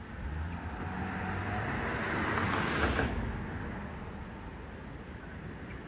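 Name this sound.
street ambience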